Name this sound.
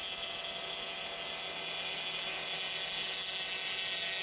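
CNC router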